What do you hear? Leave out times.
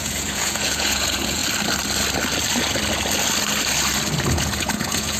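Wet concrete gushing steadily out of a concrete pump's hose into a foundation beam trench, with the pump's engine running underneath.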